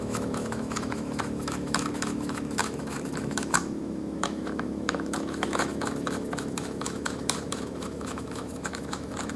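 Small screwdriver turning screws back into a laptop's bottom cover: many faint, irregular little clicks and ticks.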